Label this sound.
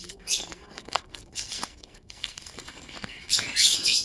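parrot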